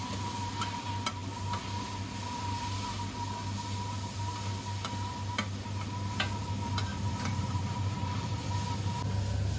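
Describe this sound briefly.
Pad thai noodles and egg sizzling on a large flat frying pan while metal spatulas stir and toss them.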